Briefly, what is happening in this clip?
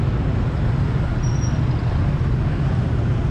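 Steady traffic noise from a busy city street of passing motorbikes and cars, an even rumble with no single event standing out.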